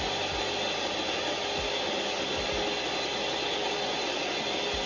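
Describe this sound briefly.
Electric hand mixer running steadily, its beaters whisking egg and oil into mayonnaise in a plastic tub.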